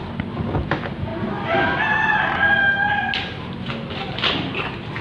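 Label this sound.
rooster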